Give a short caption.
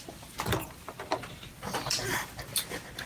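A person chewing and eating soft sponge cake close to the microphone.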